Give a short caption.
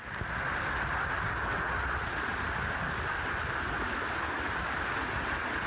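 Flood water rushing and spraying off a vehicle's wheels as it drives through a deeply flooded street, a dense steady hiss.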